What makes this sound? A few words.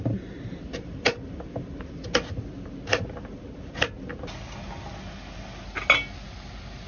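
cooking pot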